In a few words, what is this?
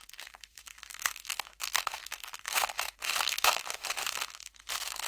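plastic wrapper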